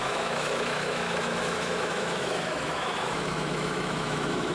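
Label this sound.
reciprocating saw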